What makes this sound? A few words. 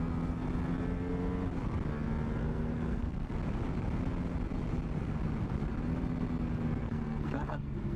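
motorcycle engine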